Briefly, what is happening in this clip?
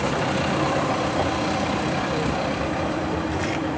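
Two-car Sanriku Railway diesel railcar train passing: the engine drones steadily and the wheels rumble on the rails.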